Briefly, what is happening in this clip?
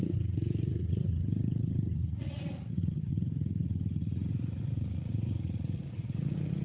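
Motorcycle engine running at low speed while hauling a heavy load of logs along a rough dirt track, its note swelling and easing, with clattering and scraping from the load and bike.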